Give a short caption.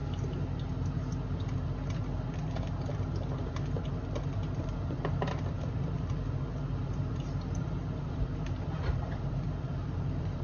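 Hamburger patties sizzling in oil in a frying pan, with crackles of spattering fat and a few light knocks as a spatula turns them and the pan is covered. A steady low hum runs underneath.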